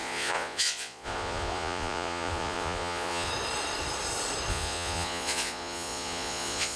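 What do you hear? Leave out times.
Hand hammer striking a red-hot homi (Korean hoe) blade on a steel anvil: repeated sharp metallic blows with ringing.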